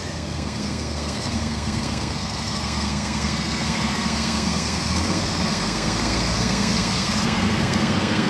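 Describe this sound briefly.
Caterpillar 950 wheel loader's diesel engine running steadily while it handles logs with its grapple.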